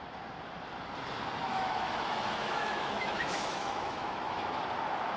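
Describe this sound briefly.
Heavy trucks in city traffic.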